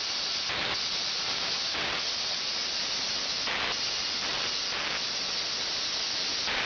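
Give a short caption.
Steady hiss and splash of a thin water stream pouring into a stainless steel bowl in a water tank.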